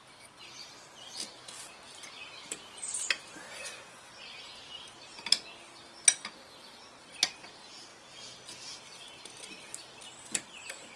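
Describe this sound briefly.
Steel hand tools clinking and knocking against the clevis and threaded pushrod of a truck brake chamber as wrenches work the rusted clevis loose: irregular sharp metal clinks.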